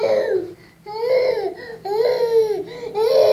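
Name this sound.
toddler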